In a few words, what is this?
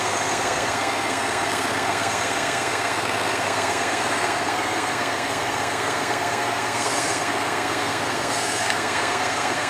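vehicle engine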